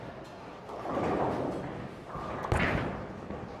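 A Storm Night Road bowling ball laid down onto the lane with one sharp thud a little under three seconds in, then rolling away down the lane.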